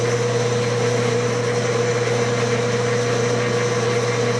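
Clausing gear-head metal lathe running under power during a thread-cutting pass on the second start of a double thread: a steady, loud mechanical hum with a low drone and a higher steady tone.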